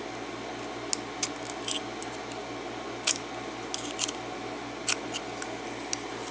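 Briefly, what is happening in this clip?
Small sharp metal clicks and ticks, about a dozen at irregular intervals, of a tool working at the retaining clip on a lock cylinder while the lock is being taken apart. A steady low hum runs underneath.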